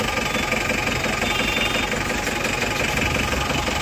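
Bus engine idling steadily, a continuous low rumble.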